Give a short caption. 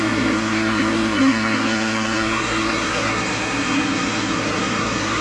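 Portable high-pressure PCP air compressor running steadily while charging an airgun with air: a loud, even mechanical hum with a strong low tone.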